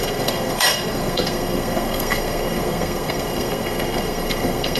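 Sparse small metallic clicks and ticks from a Phillips screwdriver and screws working against a DVD drive's sheet-metal mounting cage as the drive is screwed in, with one sharper click about a second in. A faint steady hum runs underneath.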